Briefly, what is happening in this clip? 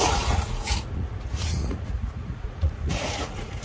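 Coarse gravel poured from a plastic soil scoop into a small ceramic pot in four short pours.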